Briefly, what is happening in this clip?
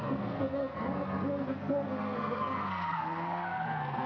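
Drift cars sliding in a run: the engines rev up and down again and again at high revs, with tyres squealing and skidding on the tarmac.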